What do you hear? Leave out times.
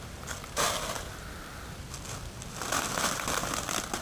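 Black plastic trash bag crinkling and dry leaves and pine straw rustling as the bag is handled and pulled open.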